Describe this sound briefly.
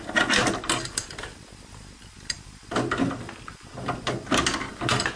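Irregular clicks, knocks and rubbing in clusters from hands turning and working loose plastic valve fittings and brass threaded connections on the underside of a gas boiler.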